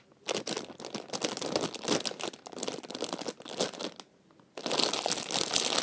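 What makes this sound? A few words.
plastic bag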